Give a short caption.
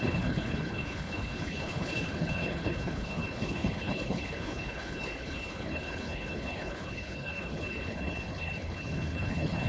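Freight train cars rolling steadily through a road crossing, a continuous rumble and clatter of wheels on rail that swells a few times as heavier stretches of the train pass. A thin steady high-pitched tone runs underneath.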